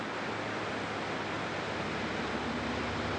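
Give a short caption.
Steady rushing of the spring-fed trout stream, an even wash of noise.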